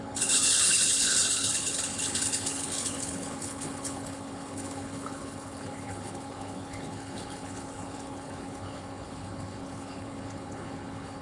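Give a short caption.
Electric coffee grinder running with a steady motor hum.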